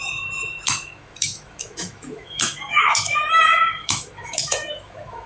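Spring-loaded desoldering pump (solder sucker) being fired and re-cocked while a soldering iron clears the solder from a MOSFET's holes on a circuit board: about eight sharp clicks at irregular intervals, with brief squeaky sounds near the start and in the middle.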